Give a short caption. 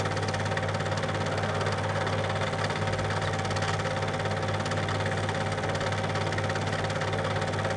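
Super 8 film projector running steadily: its motor and film transport make a continuous, unchanging mechanical running sound.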